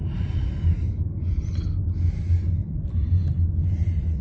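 Steady low rumble of a car's road and engine noise heard from inside the moving car, with several soft, breathy hissing sounds on top every second or so and a sharp click near the end.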